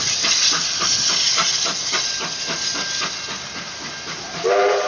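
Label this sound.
steam locomotive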